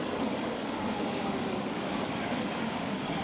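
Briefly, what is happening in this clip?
Vancouver SkyTrain Mark I train, driven by linear induction motors, pulling into the station platform and running past: a steady rumble of wheels on the rail with a hum of several steady tones.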